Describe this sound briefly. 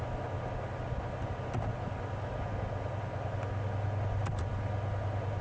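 Steady low electrical hum with a hiss of background noise, broken by a few sharp, scattered clicks of computer keyboard keys.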